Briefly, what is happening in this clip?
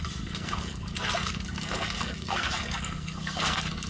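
Shallow river water splashing and sloshing irregularly as a person wades and drags an inflatable boat up to the bank, over a steady low hum.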